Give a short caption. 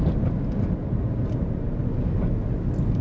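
Cabin sound of a 2005 Honda Element 4x4 on the move: the four-cylinder engine and the road make a steady rumble, and the engine tone rises as the car picks up speed.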